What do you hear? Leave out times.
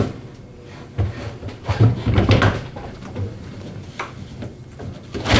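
Handling noise as a glass-topped electric downdraft cooktop is lowered into a countertop cutout and slid into place: faint scrapes and knocks.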